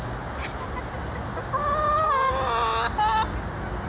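A backyard hen calling: one drawn-out, wavering note starting a little under two seconds in, then two or three short clipped notes.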